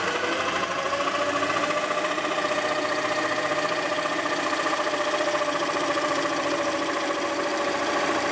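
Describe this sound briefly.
Electric jigsaw driving the blade of a homemade scroll saw, with the saw mounted upside down under the table, running steadily as a thin wooden board is fed through the cut.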